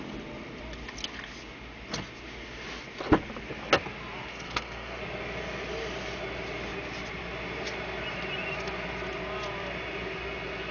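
A few sharp clicks and knocks inside a parked car as its controls or door are handled, then a steady hum with faint tones that sets in about halfway through.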